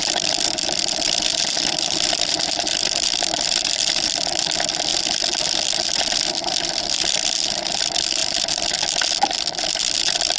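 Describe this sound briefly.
Steady motor hum from the handlebar-steered vehicle the camera rides on.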